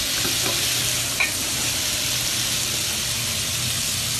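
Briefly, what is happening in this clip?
Shrimp sizzling steadily in hot fat in a frying pan.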